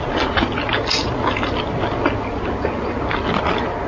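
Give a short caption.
Chewing and biting into a fresh Vietnamese spring roll (gỏi cuốn): irregular small wet clicks and light crunches from the rice paper and fresh vegetables.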